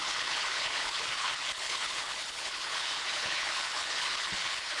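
Beef, bell peppers and onions sizzling steadily in a hot stainless steel skillet as they are stir-fried with a wooden spoon, with a few soft knocks of the spoon against the pan.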